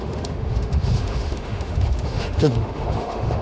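Wind rushing over the microphone and the rumble of the e-bike's tyres rolling over rough grass while riding, a steady low rumble with hiss.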